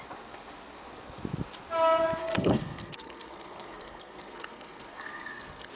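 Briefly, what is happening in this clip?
Elliott bracket clock's eight-day mechanical movement ticking.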